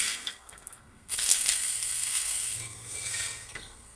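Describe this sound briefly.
Chilka roti batter sizzling on a hot tawa, in several short hissing spells that start and stop abruptly.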